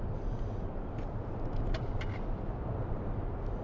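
Steady low rumbling outdoor noise, with a few faint clicks in the middle.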